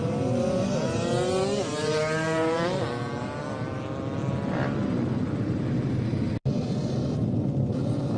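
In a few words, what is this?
motorcycle engine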